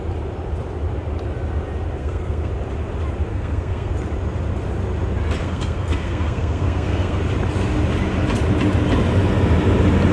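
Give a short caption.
SRT GEA-class diesel-electric locomotive No. 4538 running light at low speed: a steady diesel engine rumble with wheels clicking over rail joints and points.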